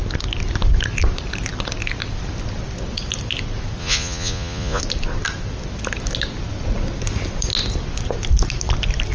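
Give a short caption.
Close-miked ASMR mouth sounds: a dense, irregular run of wet lip smacks and tongue clicks.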